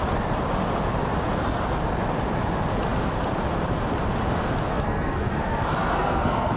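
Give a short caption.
Steady wind rushing over the camera's microphone on a tandem paraglider in flight, a loud, even roar with no engine tone.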